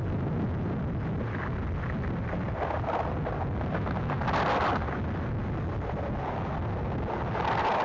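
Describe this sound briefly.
Freight train of covered hopper cars rolling past: a loud, steady rumble mixed with wind on the microphone.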